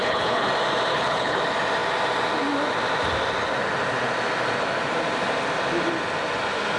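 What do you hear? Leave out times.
Radio-controlled model trucks running, a steady mechanical drone with faint steady tones, over the constant din and chatter of a crowded hall.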